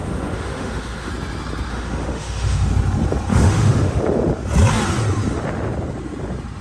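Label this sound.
motorcycle engine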